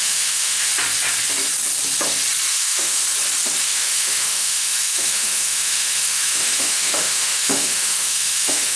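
Potatoes, onion, green chillies and tomato sizzling steadily in hot oil in a non-stick kadai, with a spatula scraping and stirring through them in irregular strokes as they are fried down together.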